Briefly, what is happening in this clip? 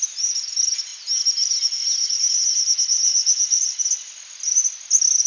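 Outdoor ambience of a steady high-pitched insect drone with small birds chirping.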